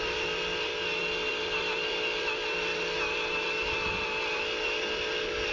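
Radio-controlled toy forklift's electric motor and gears whining steadily as it runs, with a wavering high whine over a fluttering lower hum.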